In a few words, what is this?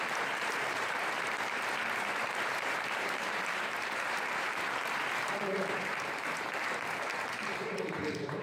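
applause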